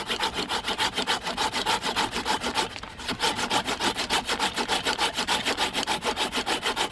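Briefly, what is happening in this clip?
Hand pruning saw with a curved blade cutting through a branch of a fallen tree, in steady, rapid back-and-forth strokes.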